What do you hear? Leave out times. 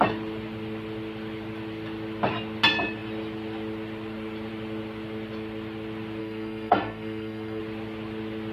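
A cleaver knocking down through tofu onto a plastic cutting board.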